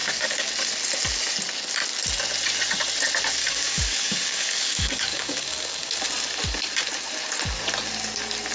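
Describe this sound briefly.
Knife cutting ham on a wooden chopping board, with scattered taps and clicks.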